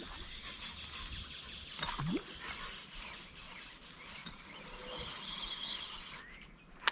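Insects buzzing steadily and high-pitched in the riverside vegetation. A brief faint swish as a lure is cast comes about two seconds in, and a single sharp click near the end.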